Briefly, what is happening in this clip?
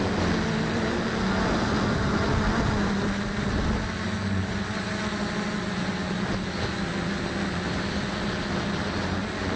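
DJI F450 quadcopter's motors and propellers humming steadily, heard through the camera mounted on the drone, the pitch wavering a little as the throttle changes.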